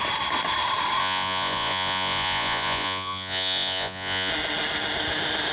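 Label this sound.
RC loader motor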